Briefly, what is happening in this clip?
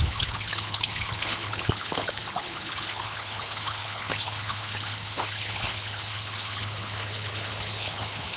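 Water trickling steadily along a small muddy stream channel, over stones and through weeds.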